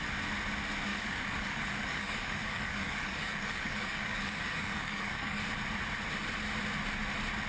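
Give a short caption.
Steady engine and road noise of a car driving at speed on a race track, picked up by a camera mounted outside on the car's rear, with no sharp changes in revs.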